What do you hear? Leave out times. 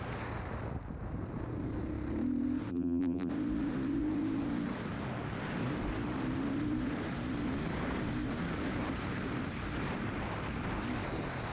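KTM 450 SX-F Factory Edition's single-cylinder four-stroke engine being ridden hard on a motocross lap, its note rising and falling with the throttle, which eases off briefly a couple of times.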